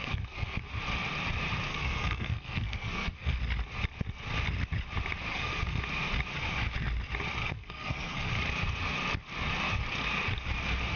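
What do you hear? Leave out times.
Onboard sound of a small winged dirt-track sprint car: its engine running, picked up by a camera mounted on the car, with a heavy rumble and a choppy, fluctuating level.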